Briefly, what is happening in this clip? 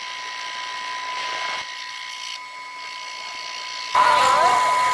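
Metal lathe turning a metal bar, its cutting tool taking a cut: a steady high whine over the machine's hum.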